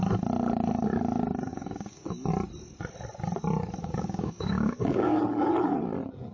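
Lions growling and snarling at close range as they hold down and feed on a hippo, in two long bouts with a short lull between.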